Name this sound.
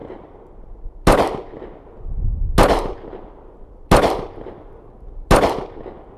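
pistol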